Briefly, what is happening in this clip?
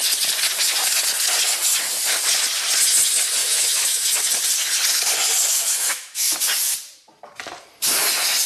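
Compressed-air blow gun hissing in long blasts, blowing dirt off a string trimmer's engine.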